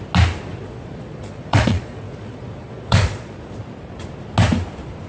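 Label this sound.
wood chopping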